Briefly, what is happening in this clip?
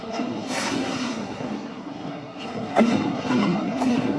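Class 60 diesel locomotive 60018 passing with its engine running, hauling a train of bogie hopper wagons.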